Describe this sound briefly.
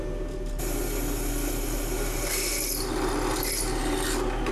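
Benchtop drill press running as its bit drills into a metal bar, with a steady motor hum and a rough cutting noise that comes and goes as the bit bites.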